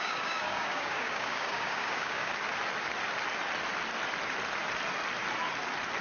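Large convention audience applauding steadily, with a few short whistles near the start.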